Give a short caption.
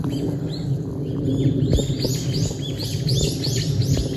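Wild birds chirping.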